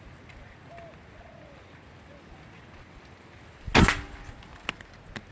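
A single air rifle shot about four seconds in: one sharp crack that dies away almost at once.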